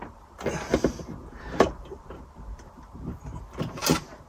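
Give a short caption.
Small screws being undone and a plastic USB socket unit being worked out of a wooden wall panel: quiet, irregular clicks, knocks and scrapes of handling.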